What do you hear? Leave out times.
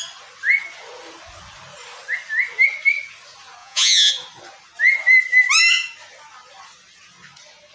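Alexandrine parakeet whistling: a string of short whistles and rising whistled glides, some held flat on one note.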